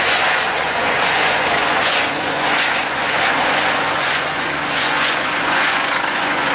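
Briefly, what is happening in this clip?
Eurocopter EC145 police helicopter flying low overhead, its turbine and rotor sound steady and loud.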